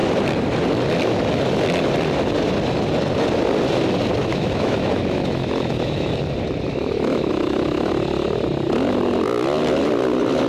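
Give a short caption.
KTM 450 SX-F four-stroke single-cylinder motocross engine heard from on board under race riding, revving hard and falling back over and over through gear changes and corners. The engine note briefly drops off a few times before pulling up again.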